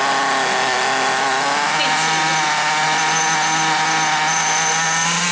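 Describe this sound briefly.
Small two-stroke nitro glow engine of an RC monster truck idling.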